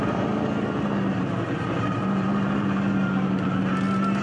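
Propeller airplane engine running steadily, a constant drone over a noisy rush; a higher whine comes in near the end.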